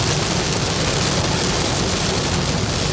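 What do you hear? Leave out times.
Heavy rain pelting the windshield and roof of a car at highway speed, heard from inside the cabin over steady road noise.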